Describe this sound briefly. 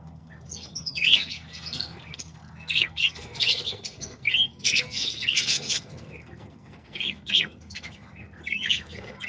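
A flock of budgerigars chirping and chattering, many short high calls overlapping throughout.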